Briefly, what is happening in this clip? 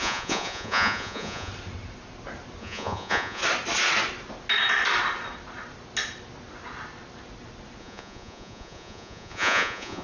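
Irregular metal clanks and clinks as steel bar stock and the vise of an old power hacksaw are handled and set up, with the saw not running.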